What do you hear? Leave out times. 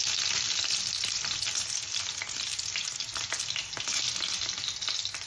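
Food sizzling steadily as it fries in a pan.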